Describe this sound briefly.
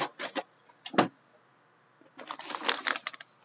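Plastic bag around a jersey crinkling and rustling in short spells as it is handled and turned over.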